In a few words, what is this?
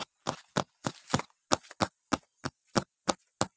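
ticking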